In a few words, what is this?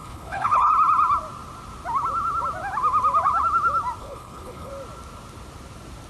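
loon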